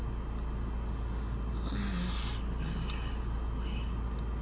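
Car idling, heard from inside the cabin as a steady low rumble.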